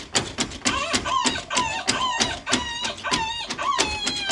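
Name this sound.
pig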